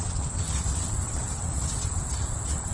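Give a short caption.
Insects trilling steadily at a high pitch over a low rumble, with a few faint rustles as chickens scratch in dry leaf litter.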